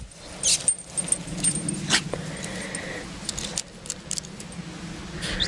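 Metal fittings on a dog's harness and lead clip jingling and clicking in quick, irregular ticks as the dog shifts about and is patted.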